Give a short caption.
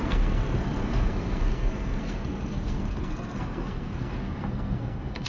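Outdoor road noise on a bicycle-mounted GoPro: a steady rumble of wind on the microphone and passing traffic, slowly dying down.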